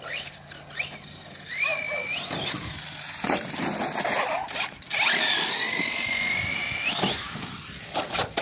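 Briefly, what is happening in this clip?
Brushless electric motor of a DHK Zombie 8E 4WD RC truggy whining and rising in pitch in several hard bursts of acceleration, with tyre noise on concrete and a few sharp knocks.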